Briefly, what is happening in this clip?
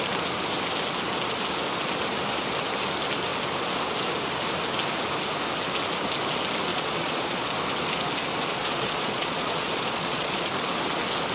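Heavy rain falling steadily: an even hiss with fine, scattered ticks of individual drops striking a surface.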